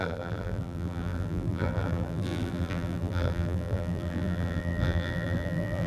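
Low, muffled rumbling and scattered soft knocks from a phone being carried and handled, picked up by its own microphone. The rumble grows steadily louder, and a faint steady high whine comes in about halfway through.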